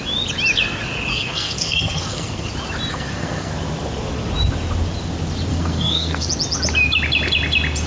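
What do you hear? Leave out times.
Several songbirds singing outdoors, a mix of short chirps and fast trills that overlap throughout.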